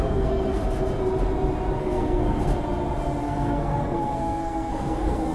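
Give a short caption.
Osaka Metro 23 series subway car running, heard from inside the car: a steady rumble of wheels and tunnel noise with the traction motors' whine slowly falling in pitch as the train slows.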